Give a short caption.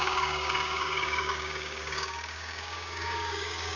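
Toyota 3S-FE inline-four engine, 21 years old and warmed up, running with a knock that the owner says shows itself and means the engine needs repair.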